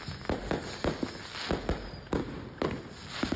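Consumer aerial fireworks exploding in quick succession: about a dozen sharp, irregular bangs and pops over four seconds.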